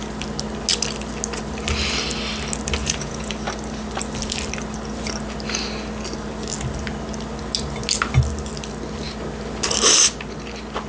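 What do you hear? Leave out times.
A person chewing and biting into a bacon cheeseburger and fries close to the microphone: wet mouth sounds and small clicks.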